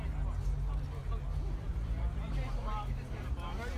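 A car engine idling, a steady low tone that drops slightly in pitch about two and a half seconds in, under the chatter of people nearby.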